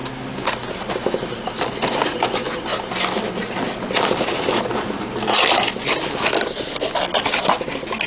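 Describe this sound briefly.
Hands handling an AMD stock CPU cooler in its box.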